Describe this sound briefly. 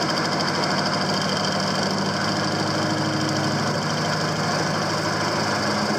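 Metal lathe running, its tool taking a heavy hand-fed interrupted facing cut across an off-centre part in a four-jaw chuck. The tool strikes the work on every revolution, giving a steady cutting noise with a rapid, even pulsing.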